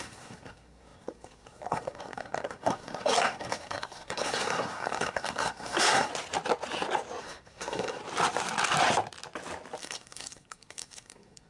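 Wrestling trading-card pack wrapper being torn open and crinkled by hand, in bursts of rustling with sharp crackles, dying down after about nine seconds.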